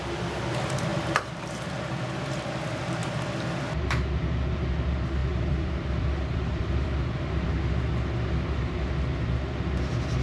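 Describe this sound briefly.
Steady kitchen hum as a pot of curry chanko stew cooks on the stove.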